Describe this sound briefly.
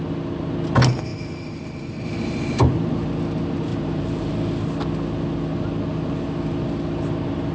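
A mobile crane's engine runs steadily.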